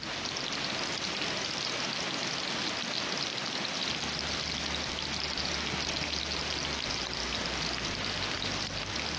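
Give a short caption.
Bratwursts and hot dogs sizzling steadily as they fry, a dense even hiss with fine crackle.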